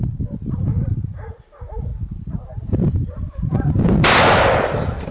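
Two shotgun shots about a second and a half apart near the end, the first with a long echoing tail, fired at a wild boar breaking from cover. Before them, hunting dogs bark and yelp in the brush.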